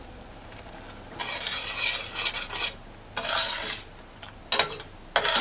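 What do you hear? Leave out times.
Metal spoon stirring a coconut-milk stew in a stainless steel saucepan, scraping and clinking against the pan in irregular strokes.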